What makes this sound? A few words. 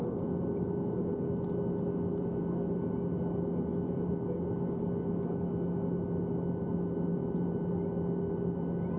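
aircraft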